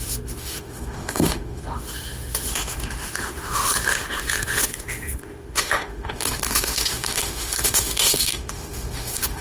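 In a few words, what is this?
packaging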